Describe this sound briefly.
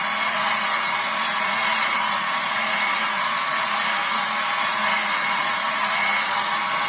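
Vertical slow juicer running steadily as its auger presses pineapple chunks.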